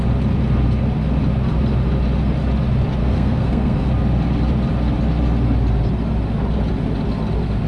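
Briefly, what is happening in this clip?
Tractor diesel engine running steadily under load while pulling a four-furrow mounted reversible plough through the soil.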